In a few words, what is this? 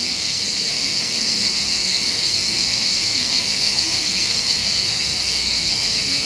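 cicadas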